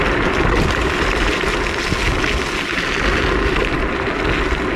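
Techlife X7S scooter rolling over a rough forest track: a steady crackle of tyres on the ground with small rattles and clicks, and one sharp knock under a second in.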